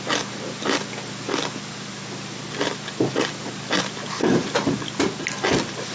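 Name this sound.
clicks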